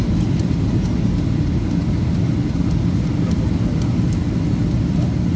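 Steady low rumble of an airliner's engines and rushing air, heard from inside the passenger cabin during the descent to land.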